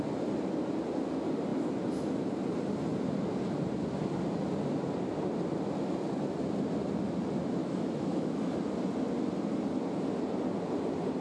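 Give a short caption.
Freight train of open wagons rolling past.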